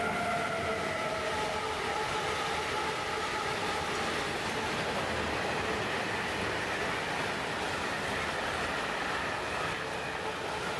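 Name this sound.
freight train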